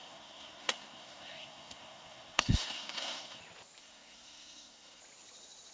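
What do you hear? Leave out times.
Insects buzzing steadily.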